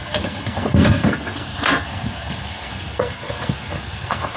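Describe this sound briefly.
Irregular knocks, clicks and clatter of sheet-metal solar charge controller cases being picked up, turned over and set down on a wooden bench among cables.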